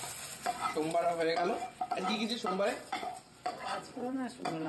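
Hot oil tempering poured into a steel pot of simmering masoor dal, sizzling and hissing loudest at the start and then dying down, while a ladle stirs it in.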